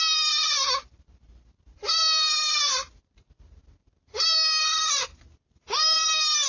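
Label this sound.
goat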